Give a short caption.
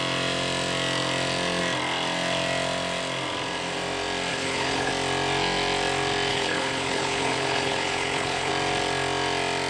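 Toy steam engine's small brass cylinder running on steam from its burner-heated boiler, turning over at a steady speed with an even, mechanical running note.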